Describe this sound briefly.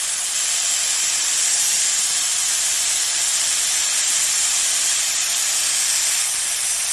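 Power tool running steadily with an even high-pitched hiss as an abrasive works a steel tailor's shear blade, resurfacing it to take out pits and discoloration. A faint low hum comes and goes under it.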